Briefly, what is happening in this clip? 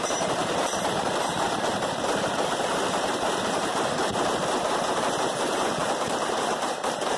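A whole firing line of rifles and other guns shooting rapid-fire at once in a 'mad minute', the shots overlapping into continuous gunfire.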